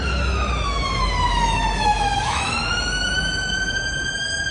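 Emergency vehicle siren on a slow wail. The pitch sinks for nearly three seconds, sweeps quickly back up, climbs a little more, then starts falling again near the end, over a low rumble of road traffic.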